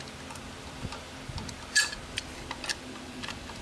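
Small metallic clicks and taps as a carburetor float and its screwed-in retaining pin are handled and removed from the float bowl, with one louder ringing metal clink about halfway through.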